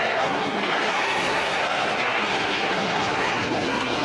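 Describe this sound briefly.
Boeing 737-800 airliner's CFM56-7B turbofan engines on final approach: steady jet engine noise with a high whine, slowly growing louder as the plane descends toward the runway.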